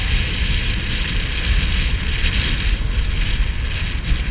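Wind buffeting the microphone of a camera mounted on a moving tandem bicycle, a steady rumble, with the hiss of tyres rolling on asphalt.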